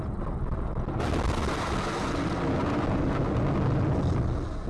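Car interior road and engine rumble, then about a second in a sudden loud rushing hiss as the car drives into a thick cloud of snow, lasting a few seconds before easing off.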